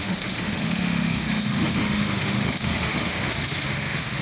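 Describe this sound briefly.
Steady heavy rain falling on pavement and puddles.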